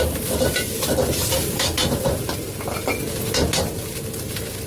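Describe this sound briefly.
Chicken fried rice stir-frying in a wok: sizzling, with a metal ladle and spatula scraping and clanking against the pan many times over.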